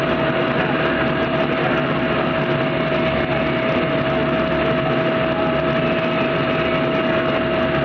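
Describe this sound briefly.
Industrial machinery of a slurry dump station running steadily as its tipping bin is lowered and raised: a loud, even hum with a constant whine and a pulsing low rumble.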